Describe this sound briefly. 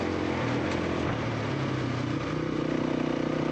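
KTM 350 EXC's single-cylinder four-stroke engine running under way, its pitch rising and falling slowly several times as the throttle opens and closes.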